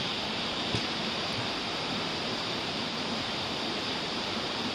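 Steady rushing noise with no other sound, and one faint click about half a second in.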